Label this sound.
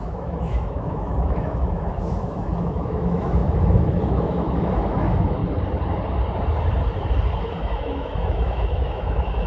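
vehicle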